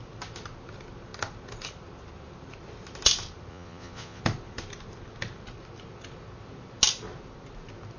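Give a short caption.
Small Phillips screwdriver taking screws out of a laptop's optical-drive mount: scattered light clicks and taps of the metal tip on the screws and chassis.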